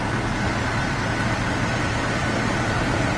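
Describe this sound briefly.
Diesel engine of a coach bus running close by.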